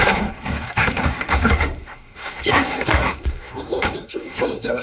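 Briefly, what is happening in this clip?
Dog growling as she plays with a treat, with scattered sharp clicks and scrapes on a plastic floor runner as she moves about.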